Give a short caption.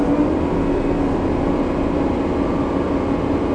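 Kubota tractor's diesel engine working under load at steady high revs while it pulls on tow straps to free a stuck skid steer. The pitch sags and shifts slightly a few times as the load changes.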